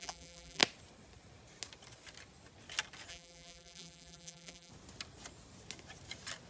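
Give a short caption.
Scattered sharp clicks and light knocks at irregular times.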